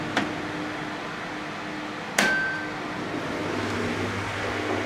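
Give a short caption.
Mitsubishi GRANDEE rope-traction passenger elevator.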